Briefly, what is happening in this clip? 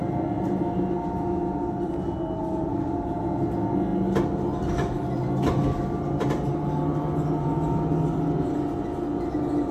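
Inside a MAZ 203T trolleybus under way: its electric drive gives off a steady hum of several tones that drift a little in pitch as speed changes, over a low road rumble. Short knocks and rattles from the body come now and then.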